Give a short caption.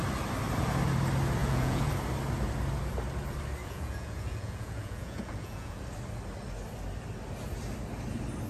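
Motor vehicle engine rumble by the road.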